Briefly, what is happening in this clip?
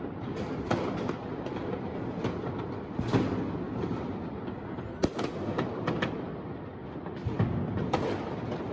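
Fireworks and firecrackers going off all around.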